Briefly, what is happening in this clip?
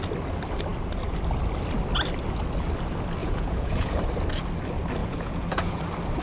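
Wind buffeting the microphone and sea water washing against a concrete breakwater, over a low steady drone.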